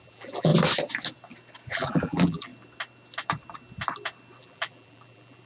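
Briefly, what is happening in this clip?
Chipboard and paper being handled and shifted on a cutting mat.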